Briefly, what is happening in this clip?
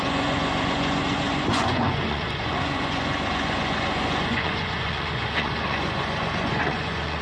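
Massey Ferguson 1736 compact tractor's diesel engine idling steadily while the Fisher plow blade is swung from side to side.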